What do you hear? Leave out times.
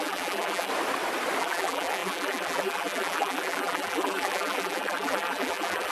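Steady rush of a shallow stream flowing over rocks.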